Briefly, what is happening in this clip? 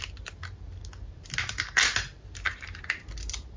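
Small plastic packaging being opened by hand: short bursts of crinkling and tearing.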